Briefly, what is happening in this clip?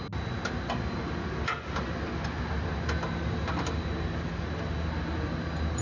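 A steady machine hum, with a faint constant high whine, runs under a scattering of short metallic clicks and taps as hands fit a car horn behind the front bumper bar.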